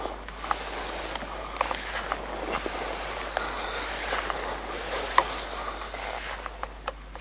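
Grass and clothing rustling and scuffing as a person crawls on knees and elbows through short cut grass, with scattered small clicks.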